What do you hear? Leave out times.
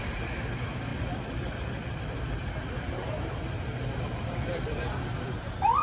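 Steady low rumble of motorcade vehicles.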